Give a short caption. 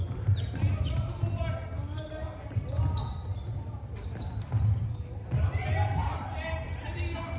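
Floorball play in an echoing sports hall: players' voices calling out in bursts, sharp clacks of sticks on the plastic ball, and low thuds of feet and play on the hall floor.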